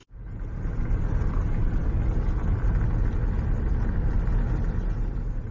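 Ford Transit van driving, heard from inside the cab: a steady low rumble of engine and road noise that starts just after a short silence and drops off a little near the end.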